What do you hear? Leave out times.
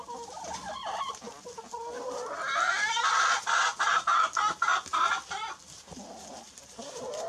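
Domestic hens clucking as they forage. Two louder, drawn-out runs of calls stand out.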